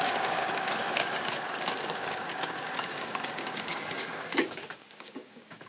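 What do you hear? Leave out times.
Electric motor and gears of a model diesel locomotive, a Class 20 in Railfreight grey, whirring as it runs along the track with a few sharp clicks.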